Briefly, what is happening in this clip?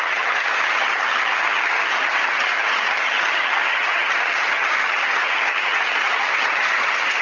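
A large crowd applauding.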